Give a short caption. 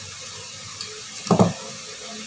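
Table noises of eating fish by hand from ceramic plates.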